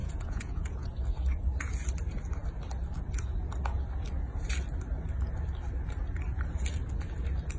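A baby monkey biting and chewing fresh strawberries: many short wet clicks and smacks, irregularly spaced, over a steady low rumble.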